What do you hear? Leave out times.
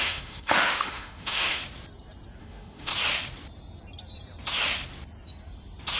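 A miniature hand shovel scooping loose sand and tipping it into a plastic toy trailer, each scoop a short dry hissing scrape.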